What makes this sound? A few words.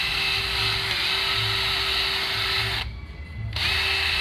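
cordless drill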